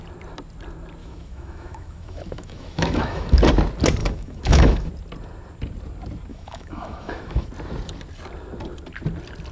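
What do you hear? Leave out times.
Musky thrashing in a landing net at the side of a canoe.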